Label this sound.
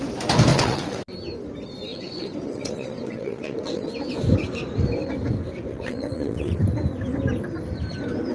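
pigeon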